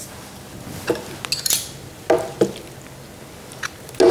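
Metal spoons clinking and scraping against a plate and a stainless steel pot as food is plated and pesto is scooped: a handful of short clinks, the loudest near the end with a brief ring.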